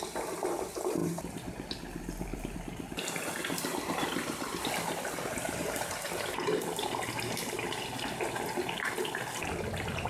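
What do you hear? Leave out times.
Batter-coated potato slices deep-frying in hot oil in a frying pan.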